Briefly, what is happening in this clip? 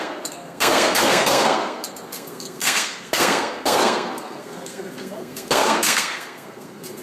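AR-15 rifle firing semi-automatic: about thirty sharp shots in irregular strings of single shots and quick doubles and triples. Each shot rings on in the echo of an indoor range.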